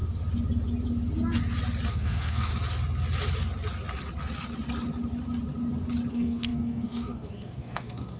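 Steady high-pitched insect chorus, with a low rumble underneath and a few faint clicks.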